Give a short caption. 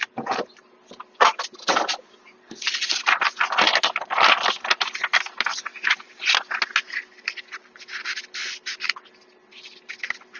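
A sheet of paper handled and folded on a desk.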